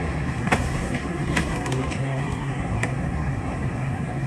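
Car engine idling, heard from inside the cabin as a steady low hum, with a few faint scattered clicks in the first three seconds.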